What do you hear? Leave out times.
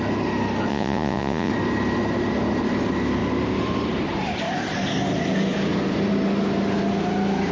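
Go-karts running on a track, their motors rising and falling in pitch as they speed up and slow down through the corners, with several karts heard at once.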